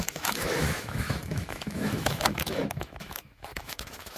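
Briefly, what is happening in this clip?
Handling noise: rustling with many sharp clicks as heavy replica championship belts, leather straps with metal plates, are shifted about and hands brush close to the phone's microphone.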